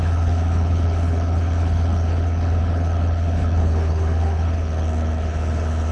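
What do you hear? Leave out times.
Bobcat S450 skid steer loader's diesel engine running under load as the machine drives and turns.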